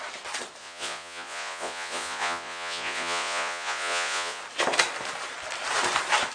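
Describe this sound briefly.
Scissors snipping through foam packing wrap and the wrap rustling and crinkling as it is handled and pulled off a cardboard box, with a series of irregular sharp snaps.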